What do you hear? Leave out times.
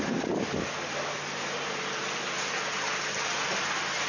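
Motorcycle riding along a loose gravel road: engine and crunching tyre noise under heavy wind noise on the microphone.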